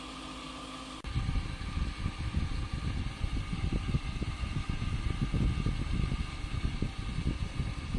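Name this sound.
water tap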